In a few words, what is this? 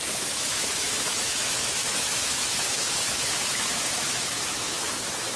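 waterfall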